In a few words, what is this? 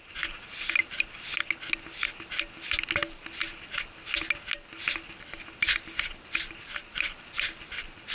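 camera mount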